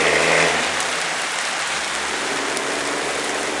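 Diesel milk tanker tractor-trailer receding down the road: its low engine note fades out about a second in, leaving a steady hiss of tyre and road noise that slowly dies away.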